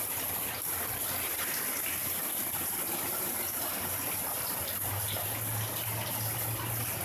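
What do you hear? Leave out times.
Heavy rain pouring down steadily, the hiss of the downpour dotted with small drip and splash ticks.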